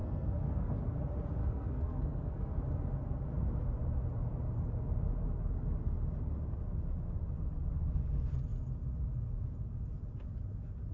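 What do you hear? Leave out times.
Cab interior of a 2003 Toyota Tacoma five-speed manual 4WD pickup on the move.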